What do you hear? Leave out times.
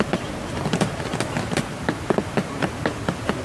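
Fingers tapping and handling a taped cardboard box, making many irregular sharp taps.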